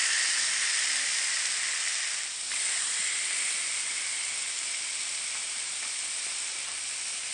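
Marinated seer fish steaks sizzling in oil on a hot flat stone griddle: a steady frying hiss, loudest at the start, with a brief dip a little under two and a half seconds in.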